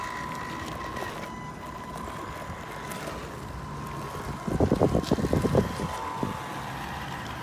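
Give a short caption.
Hobao DC1 RC crawler's electric drivetrain whining at a steady pitch as it crawls over loose dirt.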